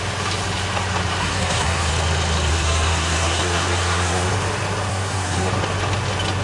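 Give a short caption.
Diesel engine of heavy road-building machinery running steadily.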